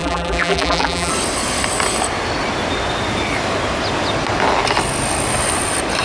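Western weka foraging in dry grass: a few soft clicks and rustles in two small clusters, about a second in and again about four and a half seconds in, over a faint steady outdoor background. A faint high hiss comes and goes twice.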